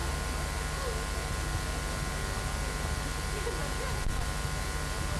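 Steady low electrical hum and buzz with faint distant voices, broken once by a single sharp knock about four seconds in.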